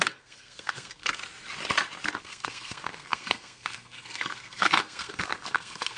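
Paper and thin cardboard crinkling and scraping as a cardboard advent calendar door is pulled open and the small item inside is handled, in irregular short crackles.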